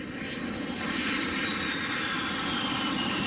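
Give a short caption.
Jet aircraft noise swelling steadily.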